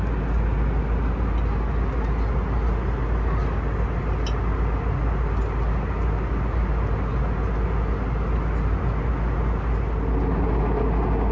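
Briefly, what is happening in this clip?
Steady cabin noise of an Airbus A321neo in flight: a continuous rush of airflow and engine drone.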